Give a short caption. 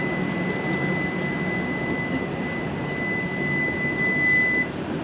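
Steady outdoor city background noise.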